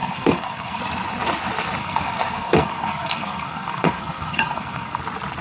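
Sweetened coconut milk boiling in a pan as clumps of cooked glutinous rice go in, with four sharp knocks spread through.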